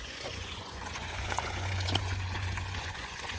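Water jets of a park fountain splashing steadily into its pool, with a low rumble underneath that grows louder about one and a half seconds in.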